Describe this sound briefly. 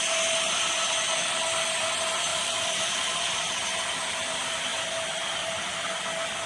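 HO scale model freight train running past.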